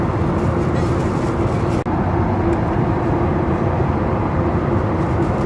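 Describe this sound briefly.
Steady drone of a Boeing 737-800's cabin at cruise: engine and airflow noise with a constant low tone, heard from a window seat.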